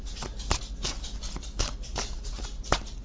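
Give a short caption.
Tarot deck being shuffled by hand: a stream of irregular soft card clicks and flicks.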